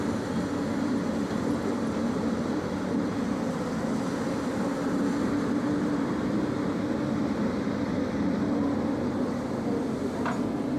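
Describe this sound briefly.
Diesel engine of a demolition excavator running steadily under load, with cracking and snapping of timbers and debris being broken.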